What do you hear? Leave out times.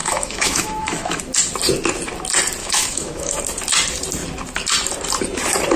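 Close-up eating sounds of a person eating rice and chicken curry by hand: wet chewing and lip smacking, with many irregular sharp mouth clicks.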